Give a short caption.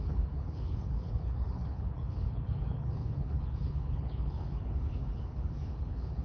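Outdoor background with a steady low rumble and faint bird calls now and then.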